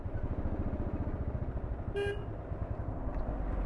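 Royal Enfield Bullet's single-cylinder engine running steadily under way, with a single short vehicle horn toot a little over two seconds in.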